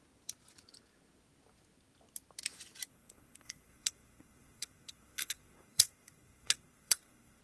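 Thin tin and aluminum sheet from a cookie tin and soda cans clicking and crinkling as the pieces of a tin bird are handled and shaped by hand. The sharp clicks come irregularly, a quick cluster about two and a half seconds in and a few louder snaps later on.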